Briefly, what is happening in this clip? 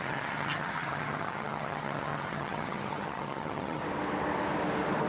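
Steady road traffic.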